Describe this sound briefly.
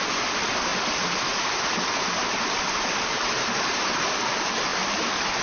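Small rain-fed waterfall and stream running over rocks.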